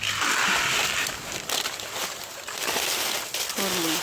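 A plastic bag of granular fertilizer crinkling and rustling as it is handled. The rustle is loudest in a burst near the start, then gives way to scattered small clicks and crackles.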